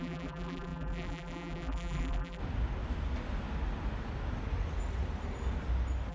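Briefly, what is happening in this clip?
Busy city-street traffic: buses and cars running past, with a constant low rumble.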